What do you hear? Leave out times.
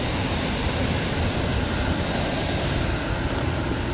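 Steady, even rushing of an HVAC unit's fan running with its access door off.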